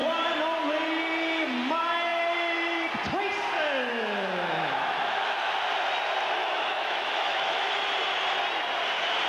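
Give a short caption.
Ring announcer's voice over the arena PA calling a fighter introduction in long, stretched, sliding syllables, over a cheering arena crowd.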